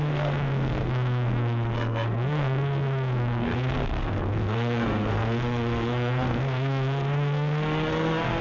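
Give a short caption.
Rally car's engine heard from inside the cabin, driven hard on a special stage: the engine note climbs under acceleration and drops at each gear change or lift, several times over, with constant road and tyre noise underneath.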